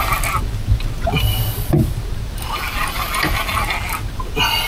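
Spinning reel ticking as it is cranked in short bursts about every second and a half while a hooked fish is fought, with a couple of sharp knocks in between.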